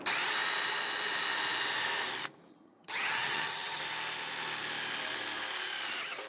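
Craftsman cordless drill with a twist bit boring through the tractor's painted sheet-steel fender: a couple of quick trigger blips, a long run, a brief stop about two and a half seconds in, then a second long run and a few short bursts near the end.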